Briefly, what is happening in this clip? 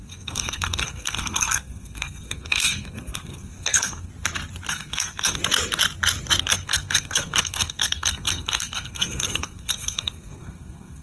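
Small screwdriver tightening machine screws and nuts on a 3D-printed plastic phone holder.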